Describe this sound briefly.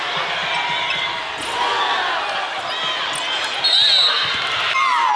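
A basketball being dribbled on a hardwood gym court under a continuous hum of many spectators' voices, echoing in a large hall.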